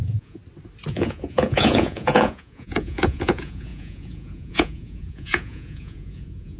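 Palette knife scraping and smearing thick paint across a palette in a quick run of scrapes and clicks, followed by two sharp taps close together.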